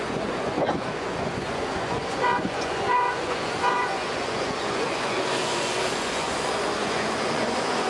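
A vehicle horn sounds three short toots in quick succession, a little less than a second apart, near the middle, over steady roadside traffic noise.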